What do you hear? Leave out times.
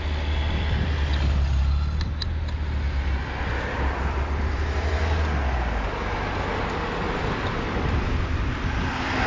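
Motor vehicles on a road.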